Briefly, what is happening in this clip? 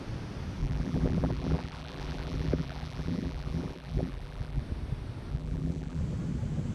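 Wind gusting on the microphone, a heavy fluctuating rumble.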